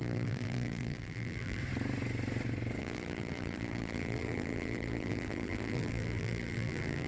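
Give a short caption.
ATV engine running steadily as it is ridden, heard from the rider's seat.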